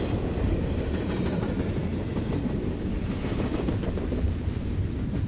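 Double-stack container freight train rolling past close by: the well cars give a loud, steady low rumble, with a run of sharp wheel clicks near the end.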